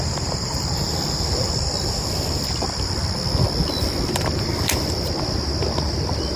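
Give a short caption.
Steady high-pitched insect chorus.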